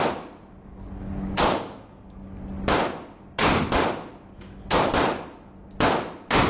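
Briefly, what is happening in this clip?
9mm pistol firing single shots, about sixteen at an irregular pace, some in quick pairs, each shot ringing out in the echo of an indoor range. A steady low hum runs underneath.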